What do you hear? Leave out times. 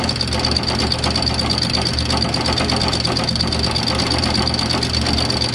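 Milling machine running a fly cutter across the aluminium deck of a Kawasaki X2 650 jet ski cylinder, surfacing (decking) the gasket face. The sound is steady: motor and spindle hum with a steady high whine, unchanged throughout.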